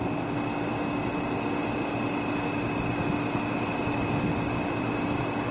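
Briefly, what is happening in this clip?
Steady machinery hum with a constant low tone and a fainter high whine.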